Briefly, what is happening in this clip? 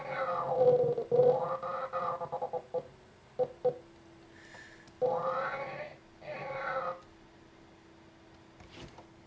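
A man's voice in three stretches of sound without clear words, with the quiet gaps between them broken by clicks of a computer keyboard and mouse. A faint steady hum runs underneath.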